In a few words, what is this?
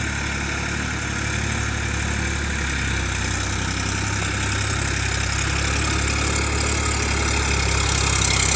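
tractor engine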